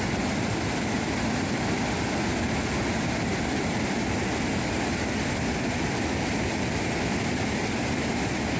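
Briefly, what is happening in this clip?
A waterfall in monsoon flood: a muddy, swollen river pouring over rock ledges in a steady, loud rush of water.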